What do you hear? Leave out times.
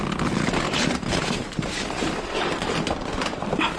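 Hands working inside the fabric hull of a hybrid inflatable kayak: the deck fabric rustling and crinkling, with many irregular small clicks and knocks from parts being fitted.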